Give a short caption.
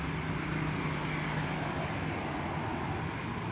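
Steady road traffic.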